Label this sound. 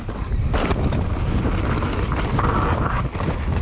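wind noise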